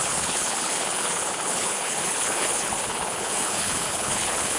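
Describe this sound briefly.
Sikorsky VH-3 Sea King helicopter idling on the ground with its turbine engines running: a steady high whine over a constant rushing noise.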